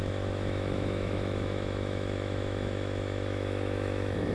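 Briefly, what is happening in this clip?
Honda C90 step-through motorcycle, fitted with a Chinese-made replacement engine, running under way.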